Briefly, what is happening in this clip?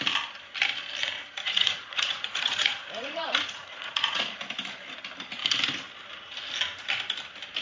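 Glass marbles rolling and clattering through a plastic marble-run track, with a dense, uneven stream of small clicks and rattles as they drop down the tubes and circle the funnels.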